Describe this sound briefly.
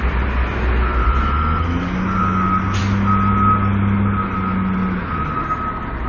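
Caterpillar front loader's diesel engine working.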